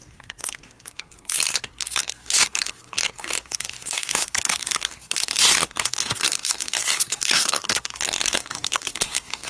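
Foil wrapper of an Upper Deck hockey card pack being crinkled and torn open by hand: a dense run of crackles that starts about a second in, loudest around the middle.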